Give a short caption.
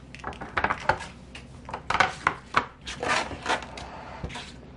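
Plastic trays and lid of a food dehydrator being stacked and fitted: a quick run of light clacks and knocks.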